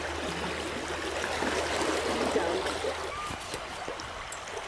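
Shallow river flowing over riffles: a steady rush and trickle of moving water.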